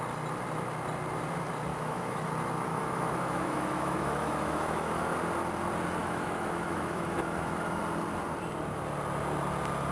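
Small motor scooter engine running steadily under way through street traffic, with the road and engine noise of other scooters and cars around it.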